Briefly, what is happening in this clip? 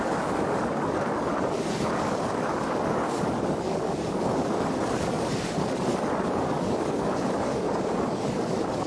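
Rough sea surging and breaking against rocks, mixed with strong wind buffeting the microphone. The rush is continuous and swells and eases several times.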